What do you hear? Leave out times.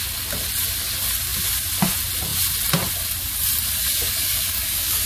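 Diced onion, celery and carrots sizzling in oil in a nonstick frying pan, stirred with a spatula that scrapes and knocks against the pan a few times.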